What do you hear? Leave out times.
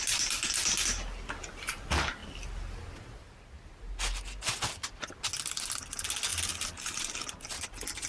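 Trigger spray bottle of degreaser squirting in groups of quick hissing spurts, with short pauses between the groups, as the cleaner is sprayed onto a throttle body inside a plastic bag.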